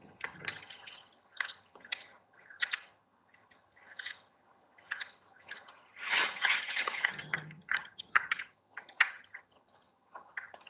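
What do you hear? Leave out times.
A Bengal cat crunching hard dried cod: many short, crisp bites and crunches in quick clusters.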